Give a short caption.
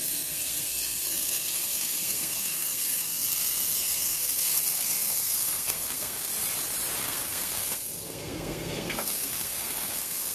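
CNC V-grooving machine planing grooves into sheet metal: a steady, hissing scrape from the carriage's row of cutting tools as it travels along the sheet.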